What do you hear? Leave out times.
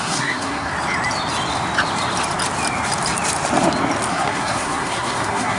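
Dogs playing on grass against steady outdoor background noise.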